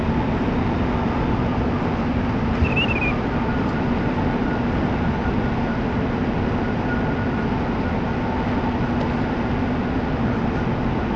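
Steady running of a machine with a constant low hum; a brief high squeak about two and a half seconds in.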